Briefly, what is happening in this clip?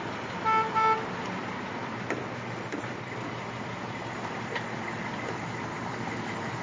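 Classic cars and trucks driving slowly past one after another, their engines running.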